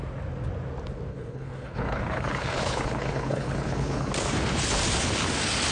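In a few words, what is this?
whoosh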